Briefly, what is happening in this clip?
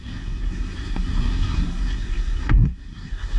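Side-by-side utility vehicle's engine running as it drives along a rough dirt trail, its level rising and falling, with about a dozen sharp knocks and rattles as it jolts over the ground.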